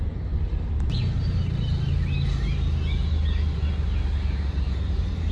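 A car engine idling, a steady low rumble heard from inside the cabin. Birds chirp in short twittering calls for a couple of seconds, starting about a second in.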